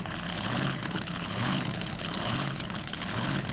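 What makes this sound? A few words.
truck engine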